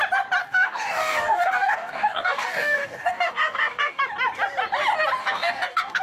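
Several women laughing nonstop together in high-pitched giggles and chuckles, with light slaps on the cheek among the laughs.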